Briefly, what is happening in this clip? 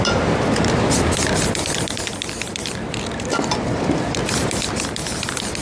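Aerosol spray-paint can hissing as paint goes onto the canvas, among many quick clicks and rattles, over a steady low street rumble.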